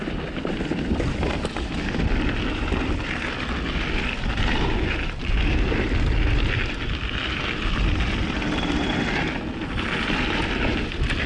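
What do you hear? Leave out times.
Mountain bike descending a frozen trail: tyres rolling and crackling over hard dirt and gravel, with the bike rattling and wind rushing over a chest-mounted camera's microphone in a steady, loud rumble.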